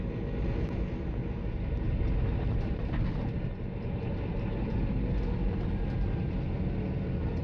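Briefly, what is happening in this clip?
Volvo B9R coach's six-cylinder diesel engine running under way, heard from inside the passenger cabin with a steady low road rumble.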